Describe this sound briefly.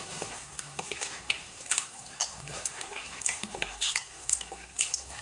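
Close-miked wet licking and lip smacking on a small glass plate coated in sticky buckwheat honey: a dense, irregular run of quick wet clicks and smacks.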